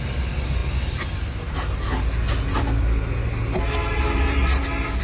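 Wet cement mortar being rubbed and scraped on the inside of a concrete planter mould, short rasping strokes over a low steady rumble. From a little past halfway, a held tone of several pitches sounds in the background.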